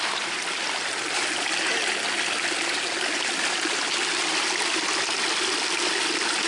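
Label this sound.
waterfall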